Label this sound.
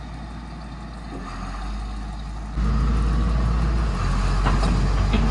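excavator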